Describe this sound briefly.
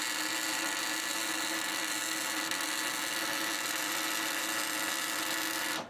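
MIG welder arcing as the spider gears of a Chevy 10-bolt differential are welded to the carrier to lock it into a spool.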